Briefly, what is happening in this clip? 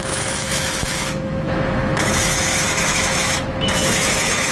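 Gasless flux-cored MIG welding with an ESAB HandyArc Mig 200i.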